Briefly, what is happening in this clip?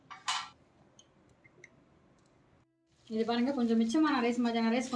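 Wooden spatula knocking against a pan while stirring a thick gravy: a quick run of knocks.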